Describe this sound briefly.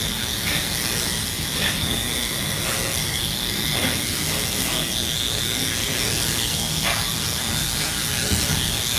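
A few knocks.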